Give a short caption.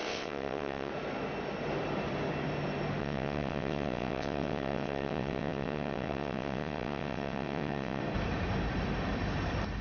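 Union Pacific freight train rolling past.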